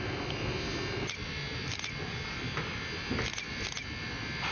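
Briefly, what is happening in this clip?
Camera shutters clicking several times, some single and some in quick pairs, over a steady background hiss.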